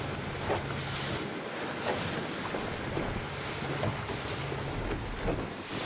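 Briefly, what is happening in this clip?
Wind buffeting the microphone and water rushing and splashing against the hull of a small tour boat under way.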